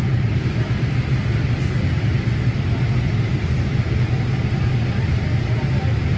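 Steady low rumble of airliner cabin noise in flight: engine and airflow noise heard inside the cabin at a window seat.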